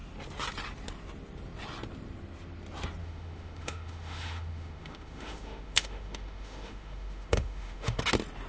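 Plastic body of a compact 35 mm film camera being handled: light rubbing and scattered clicks, with sharper snaps about five and a half and seven and a half seconds in and a quick cluster of clicks near the end as the back cover is unlatched and opened.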